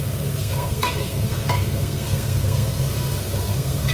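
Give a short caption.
Onions and chicken pieces sizzling in oil in a stainless steel pot, with a metal spoon scraping and clinking against the pot as they are stirred.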